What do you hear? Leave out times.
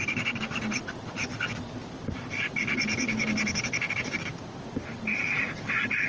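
A pencil scratching across paper laid on an inked acrylic plate, drawing a trace monoprint.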